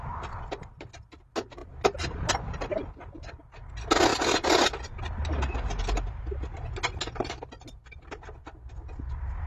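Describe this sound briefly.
Scattered knocks and clicks from work on a steel lattice mast.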